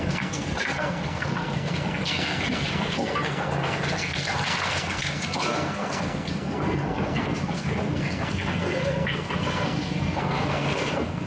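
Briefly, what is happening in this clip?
Demolition excavator with a hydraulic crusher jaw breaking up the concrete viaduct: its diesel engine runs steadily under irregular crunching and clattering of concrete and falling debris, over a continuous rushing hiss.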